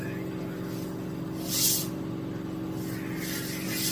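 Steady mechanical hum with a short hiss just under two seconds in and a longer hiss starting near the end.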